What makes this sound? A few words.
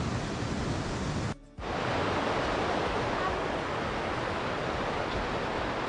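waterfall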